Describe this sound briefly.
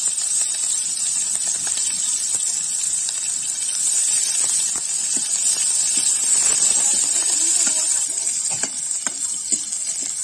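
Chopped onions frying in hot oil in a metal wok: a loud sizzle that slowly dies down.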